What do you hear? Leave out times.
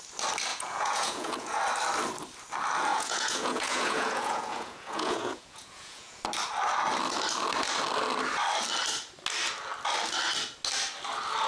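A Berlinwood wooden fingerboard rolling and scraping over a chipboard ramp and wooden tabletop, with sharp clacks of the deck popping and landing. It goes in short runs broken by brief pauses.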